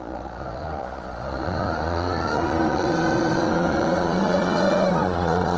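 Off-road racing 4x4 engines revving under load, growing louder from about one and a half seconds in as the revs rise. The revs drop for a moment and climb again near the end.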